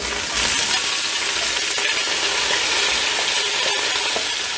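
Sliced red onions tipped into hot oil and ghee with fried whole spices, sizzling steadily as they hit the fat.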